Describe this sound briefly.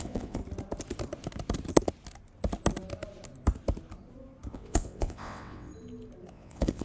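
Typing on a computer keyboard: quick runs of key clicks.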